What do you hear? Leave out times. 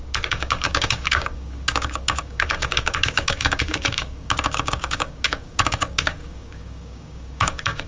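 Steady typing on an X-Bows Knight ergonomic mechanical keyboard with Gateron Optical Silent Silver switches, set on a bare desk: a quick run of key clicks with a few brief pauses.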